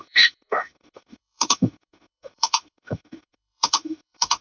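Computer mouse clicking: four faint double clicks, each a button press and release, about a second apart.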